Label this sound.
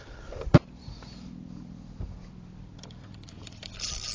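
knock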